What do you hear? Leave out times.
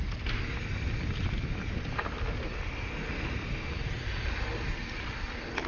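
YT Jeffsy mountain bike riding a rough dirt trail: steady wind noise on the microphone over tyre rumble, with scattered knocks and rattles from the bike over rocks.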